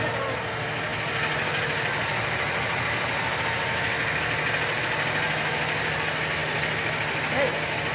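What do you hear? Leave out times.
Semi-truck tractor's diesel engine idling steadily close by.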